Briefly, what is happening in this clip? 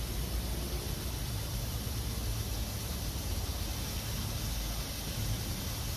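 Hot coolant steam hissing out of an overheated BMW E36's cooling system, over a steady low drone.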